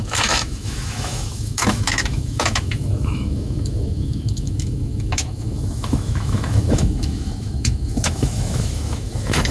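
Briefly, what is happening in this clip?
Small hard objects being handled close to the microphone.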